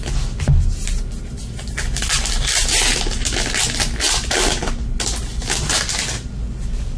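Trading-card pack wrapper being crinkled and torn open, a run of papery swishes and crackles over several seconds, after a soft knock of cards set down on the desk a little under a second in.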